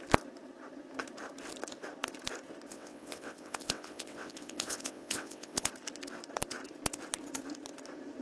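Small orange-handled snips nibbling away the plastic wheel arch of a model car body: a run of quiet, irregular sharp clicks and crunches as each cut bites through the plastic.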